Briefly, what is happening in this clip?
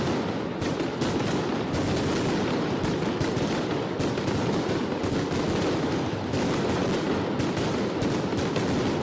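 Fireworks and firecrackers going off in a dense, rapid barrage: a loud, continuous rattle of overlapping bangs with no pause.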